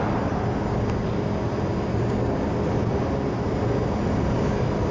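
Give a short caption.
Adco CTF-470V automatic tray former running: a steady mechanical drone and low hum from its motors and vacuum pump, with a few short sounds on top.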